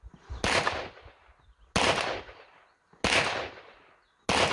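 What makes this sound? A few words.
pistol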